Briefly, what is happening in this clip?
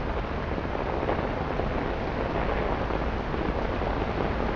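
Torrential rain pouring onto a wet city street and pavement, a dense steady hiss.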